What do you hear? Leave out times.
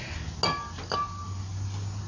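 Light metallic taps and clicks of a screwdriver and hand working at a lawnmower carburetor.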